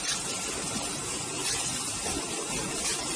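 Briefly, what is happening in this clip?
Automatic toilet paper roll band saw cutting machine running: a loud, steady mechanical noise with a few sharp clicks at irregular intervals.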